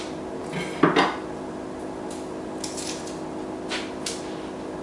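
Chef's knife laid flat on a garlic clove and struck with the palm against a wooden cutting board: two sharp knocks, one at the start and one about a second in. Then a few faint, short crackles as the papery skin is peeled off the crushed clove.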